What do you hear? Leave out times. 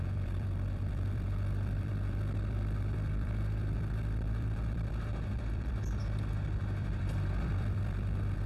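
A jeepney's diesel engine running steadily as it drives, heard from inside the cab, with road noise.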